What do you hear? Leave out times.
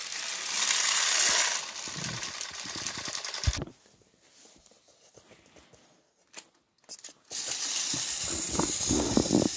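Battery-powered Thomas & Friends toy engines running along plastic track: a steady whirring hiss of their small motors, with scattered clicks and rattles of the wheels.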